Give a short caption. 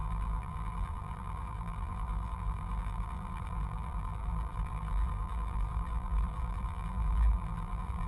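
Cessna light aircraft's piston engine running steadily, heard from inside the cockpit.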